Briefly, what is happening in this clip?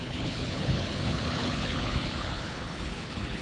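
A bus running past on the street: engine and road noise, with wind on the microphone.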